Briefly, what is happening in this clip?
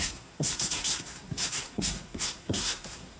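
Black marker writing on a cardboard box.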